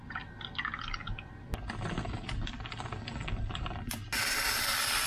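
Hot chocolate poured from a stainless saucepan into a ceramic mug, then a plastic bag crinkling and mini marshmallows dropping in with light ticks. About four seconds in, a loud steady hiss starts abruptly: an aerosol can of whipped cream spraying.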